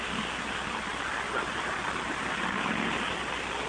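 Steady road and engine noise inside a moving car, on a hissy, low-quality recording.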